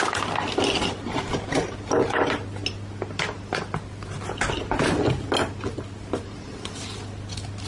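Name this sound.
plastic packet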